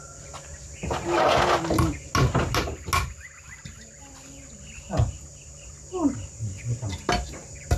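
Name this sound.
hammer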